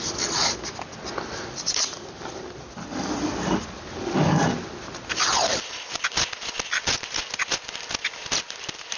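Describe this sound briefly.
Masking tape being pulled off the roll in several loud screeching pulls, torn, and pressed down by gloved hands on a vise part.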